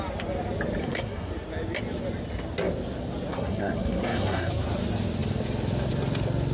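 Street traffic rumble, with a motor vehicle growing louder over the last three seconds. A few sharp clicks or knocks come about a second apart in the first half, over background voices.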